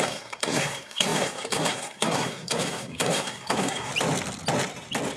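A homemade punching arm repeatedly hammering the cracked glass door of a microwave, steady heavy thunks about two a second; the glass screen holds.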